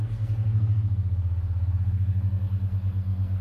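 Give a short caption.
Underfloor diesel engine of a Pacer railbus heard from inside the carriage: a loud, low, steady drone with a fast regular pulse.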